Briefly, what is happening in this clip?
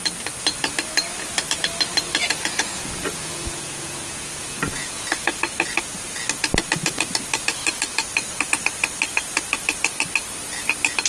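Hand tool working the face of a log.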